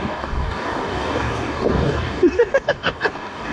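River water flowing steadily, a continuous rushing noise. About two and a half seconds in, a quick run of about six short voice-like calls.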